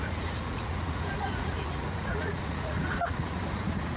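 Steady road-traffic noise with faint voices of people talking in the background.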